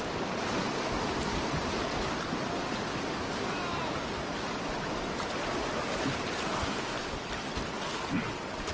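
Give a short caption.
Whitewater rapids rushing and splashing around a kayak running the wave trains.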